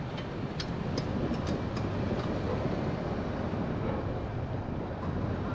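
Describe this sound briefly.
Steady engine and road noise of a car driving through city streets.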